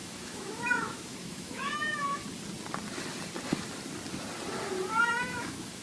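Six-day-old Scottish fold kittens mewing: three short mews that rise and fall in pitch, about a second in, at two seconds, and just past five seconds.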